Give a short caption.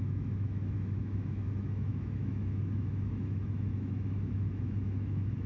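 Steady cabin drone of an ATR 72-600 in flight, heard from a window seat beside the engine: a constant low propeller hum from the turboprop's six-blade propeller over rushing airflow noise.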